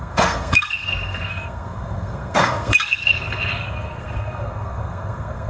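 Marucci CatX one-piece BBCOR alloy bat hitting two pitched baseballs, each contact a sharp metallic ping with a brief ringing tone. A short rushing sound comes just before each ping.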